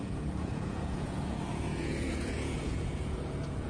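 Road traffic on a busy street: a steady low rumble of vehicles.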